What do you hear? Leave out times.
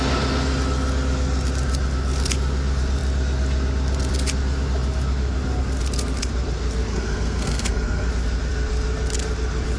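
Steady low engine hum, as of a motor idling.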